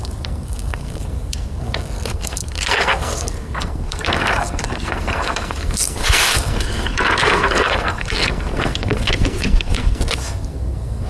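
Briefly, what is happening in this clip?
Window tint film crinkling and rustling as it is handled.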